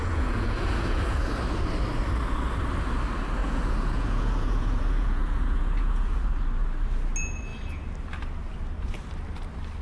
People and vehicular traffic.
Recording Gear: Zoom F4 Field Recorder, LOM MikroUsi Pro.
Thüringen, Deutschland